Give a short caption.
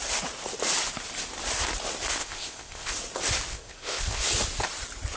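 Footsteps on rough ground, irregular and unhurried.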